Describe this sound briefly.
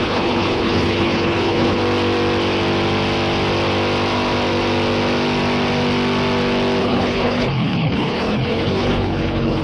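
Car engine held at high revs and very loud, clipping the recording.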